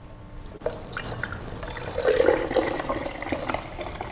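Beef bone broth poured from a slow cooker's ceramic crock through a strainer into a glass mason jar. A few light clicks come first, then a soft, faint trickle and splash of liquid from about two seconds in.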